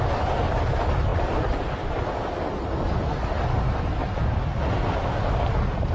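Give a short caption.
Wind buffeting the camera microphone of a skier running down a groomed slope.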